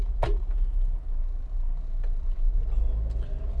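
Low, steady rumble of a 2014 Toyota Avanza 1.5 automatic's engine and tyres heard from inside the cabin while driving slowly, with two light clicks in the first half second. The engine runs evenly, without the jerks a faulty automatic gives.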